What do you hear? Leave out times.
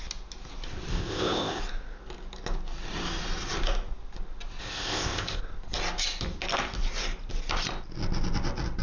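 Hand work on a layered leather sheath: rubbing and scraping strokes of a tool along the leather edges.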